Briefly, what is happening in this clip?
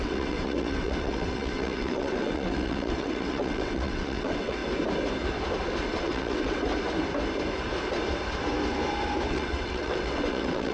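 Freight train of open-top gondola wagons rolling past, a steady rumble with frequent wheel clicks over the rail joints.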